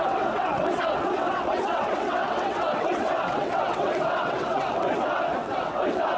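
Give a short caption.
A large group of men shouting the rhythmic running call of the Hakata Gion Yamakasa float bearers, "oisa", over a crowd.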